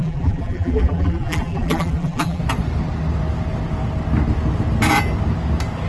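Diesel shunting locomotive running with a steady low rumble. Several sharp metallic knocks and clanks sound over it, the loudest about five seconds in.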